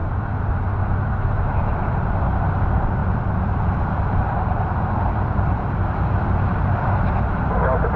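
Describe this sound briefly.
Jet airliner engines running steadily on the runway.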